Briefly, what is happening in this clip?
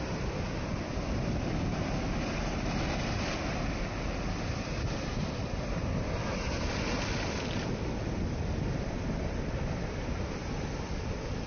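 Sea surf breaking against flat rock ledges and washing across the rock shelf in a continuous rush of noise.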